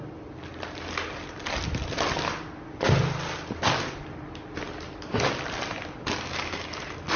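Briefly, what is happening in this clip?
Thick chocolate shell of a giant Easter egg being broken apart by hand over aluminium foil: irregular snaps and cracks with rustling handling.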